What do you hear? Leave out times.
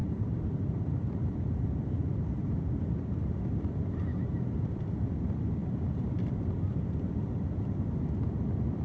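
Cabin noise of an Airbus A330-200 from a window seat over the wing as the airliner rolls along the ground: a steady, deep rumble of engines and wheels.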